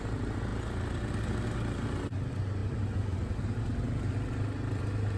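Quad bike (ATV) engine running steadily while being ridden at low speed, a continuous low drone.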